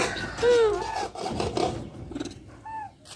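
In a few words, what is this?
animal call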